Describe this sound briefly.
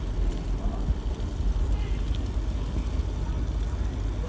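Water at a full rolling boil in a steel camping mug over a burning hexamine fuel block, bubbling steadily with a low rumble underneath.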